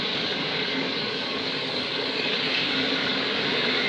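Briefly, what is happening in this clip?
PKP Intercity passenger coaches rolling past.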